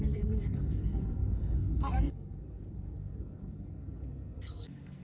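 Low rumble of a moving car heard from inside its cabin, with brief voices over it. The rumble cuts off sharply about two and a half seconds in, leaving a quieter steady hum.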